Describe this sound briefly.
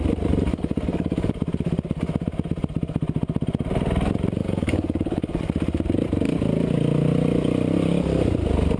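Off-road motorcycle engine running at rising and falling revs on a rough downhill dirt trail, with continuous rattling and knocks as the bike bounces over ruts.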